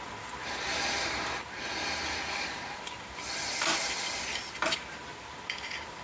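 Small plastic model-kit parts handled with tweezers: soft rubbing and rustling, with three sharp little clicks in the second half.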